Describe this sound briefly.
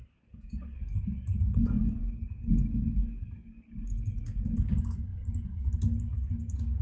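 Typing on a computer keyboard: rapid, dull key strokes in runs, broken by short pauses.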